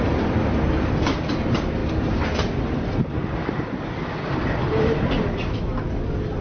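Steady low rumble inside an airport jet bridge, with footsteps and a few sharp clicks and knocks from passengers walking through it.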